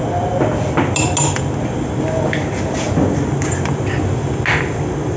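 A metal teaspoon clinks lightly against cups three times, scooping baking powder into mug-cake batter.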